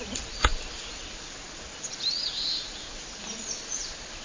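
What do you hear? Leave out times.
Lakeside outdoor ambience: several songbirds giving short chirps and calls throughout, over a low gusting rumble.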